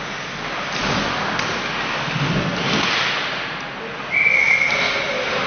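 Ice hockey play: skates scraping and sticks knocking on the ice over the hiss of the rink. A little past four seconds in, a single high whistle blast lasting about a second.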